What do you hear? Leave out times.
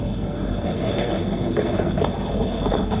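A handful of light clinks and taps of kitchen utensils against dishes, spread through near-silent room tone.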